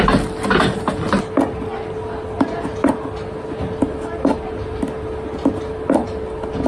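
Short, light clicks of a small metal hand tool working the welt edge of a leather boot, about two a second, over a steady low hum.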